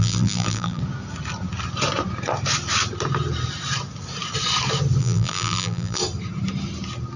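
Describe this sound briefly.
Scattered light metallic clicks and scrapes of hands and tools working on a motorcycle engine's open cylinder head during a valve clearance check.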